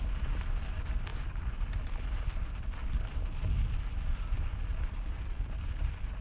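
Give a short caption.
Wind buffeting an action camera's microphone: a steady, loud low rumble, with a few faint ticks.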